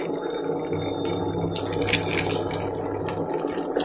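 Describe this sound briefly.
Spices frying in hot oil in an iron kadai over a gas flame: a steady sizzle, with light scrapes and clicks from a metal spatula.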